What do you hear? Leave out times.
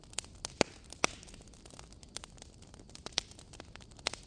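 Wood fire crackling faintly: irregular sharp pops and snaps over a low steady hiss.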